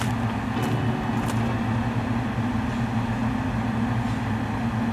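Steady low hum of a hog barn's wall-mounted ventilation fans running.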